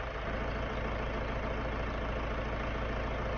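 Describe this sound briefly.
John Deere front-loader tractor's diesel engine running steadily, its loader holding up the sagging middle of a beam.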